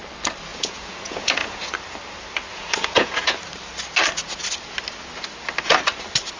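Irregular light clicks and knocks as fingers handle an opened laptop's plastic case around its charging jack, checking that the re-soldered, hot-glued jack no longer moves.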